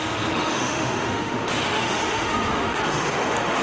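Indoor badminton hall ambience: a steady noisy background with a few short high squeaks, like shoes on the court, and faint knocks from play.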